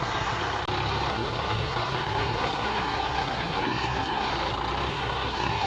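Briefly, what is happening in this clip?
Belarus 510 tractor's diesel engine running steadily as its front loader lifts and dumps a load.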